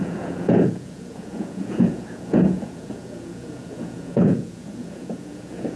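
Four dull thuds of a body and hands hitting padded mats as an aikido partner is thrown down and pinned, the first the loudest, over a steady background hiss.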